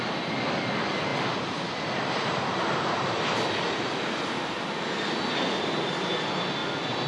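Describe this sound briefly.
Boeing 767-300ER's twin GE CF6-80C2 turbofan engines at takeoff thrust through the takeoff roll and climb-out.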